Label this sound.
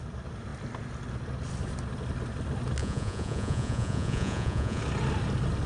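boat engine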